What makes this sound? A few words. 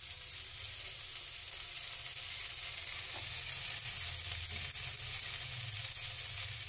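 frying oil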